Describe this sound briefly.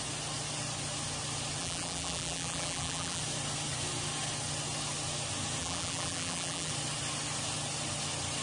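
Battered chicken legs deep-frying in vegetable oil in a skillet, a steady sizzling hiss with a faint steady low hum underneath.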